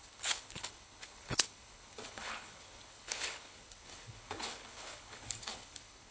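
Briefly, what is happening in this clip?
Protective plastic film being picked at and peeled off a stainless steel watch and bracelet by fingers and fingernails: an irregular run of sharp, crinkly clicks and ticks.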